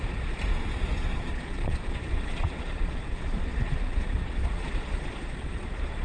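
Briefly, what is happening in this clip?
Rushing river rapids around an inflatable kayak, with paddle strokes in the water.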